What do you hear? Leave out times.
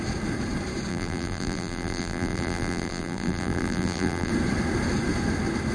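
Motorbike being ridden along a street.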